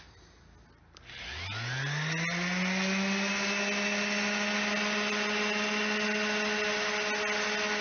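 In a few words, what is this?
orbital sander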